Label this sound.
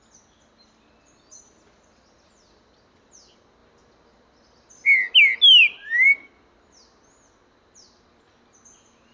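songbird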